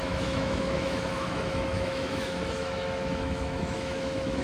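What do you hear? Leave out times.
Steady engine drone of a light propeller aircraft flying over the water, holding one even pitch, over the hiss of wind and beach noise.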